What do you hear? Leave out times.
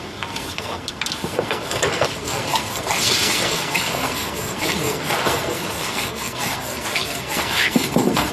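Hand files rasping on metal workpieces in a busy workshop, stroke after stroke, with scattered clicks and clanks of tools on benches.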